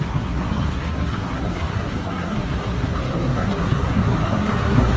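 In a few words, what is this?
stream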